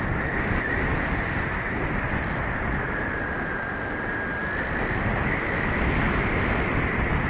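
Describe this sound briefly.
Electric motor and propeller of an FPV-Raptor 1600 model plane in flight, recorded on board.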